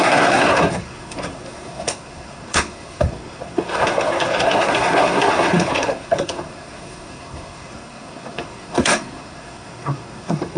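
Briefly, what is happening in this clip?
Bernina 1230 sewing machine stitching through fabric, running quietly and evenly in three runs.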